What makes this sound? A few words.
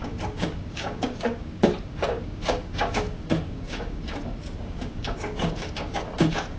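saxophone keys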